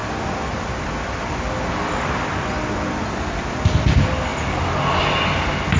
Bytów, Polska - szkoła, school
Dźwięki nagrane w ramach projektu: "Dźwiękohistorie. Badania nad pamięcią dźwiękową Kaszubów." The sounds recorded in the project: "Soundstories. Investigating sonic memory of Kashubians."
Bytów, Poland, 17 June 2014, ~18:00